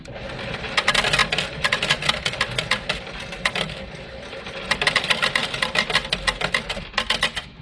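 A Perla de Oriente pinball slot machine paying out: coins clatter rapidly into its metal payout tray in two runs of a few seconds each, over a steady hum.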